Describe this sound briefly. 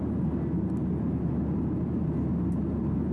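Steady cabin drone of a Boeing 737-900ER airliner in flight, the airflow and engine noise heard from an economy seat, with a low, even hum underneath.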